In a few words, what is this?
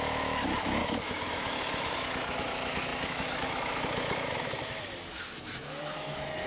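dirt bike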